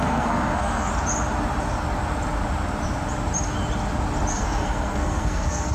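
Outdoor ambience: a steady low rumble under scattered short, high bird chirps, with no bang or loud event.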